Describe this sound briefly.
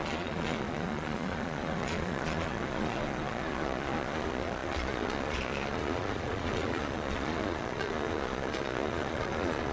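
Small narrow-gauge forest railway train, a locomotive hauling passenger cars, running along the track: a steady rumble with wheels clattering over the rail joints and scattered sharp clicks.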